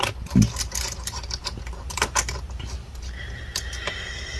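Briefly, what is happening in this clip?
Small screwdriver driving screws back into a laptop's aluminium bottom cover: faint, scattered light clicks and ticks of the driver tip on the screws and metal.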